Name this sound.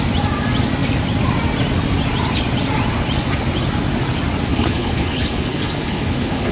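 outdoor ambience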